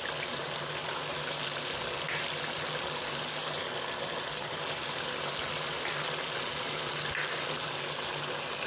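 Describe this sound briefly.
Chicken and tomatoes frying in oil in a karahi on a high flame: a steady sizzle.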